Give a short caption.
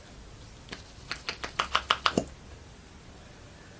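A lip gloss tube and its wand being handled.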